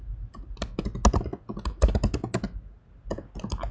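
Typing on a computer keyboard: a run of quick keystroke clicks, with a short lull about three seconds in.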